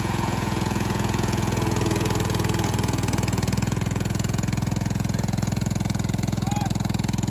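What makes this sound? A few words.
lawn mower engine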